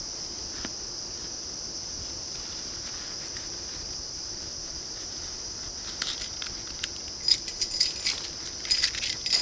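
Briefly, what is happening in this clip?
Forest insects drone steadily on a single high note.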